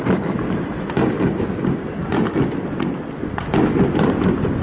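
Fireworks display bursting overhead: repeated booms with crackle, several sharp reports over a few seconds.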